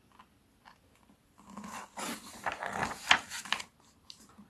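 A page of a paperback picture book being turned: paper rustling and swishing for about two seconds, starting a little over one and a half seconds in, after a few faint touches of hands on the paper.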